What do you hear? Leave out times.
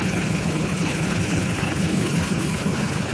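A diesel-electric locomotive's engine runs with a steady low drone as it slowly hauls a passenger train through the station.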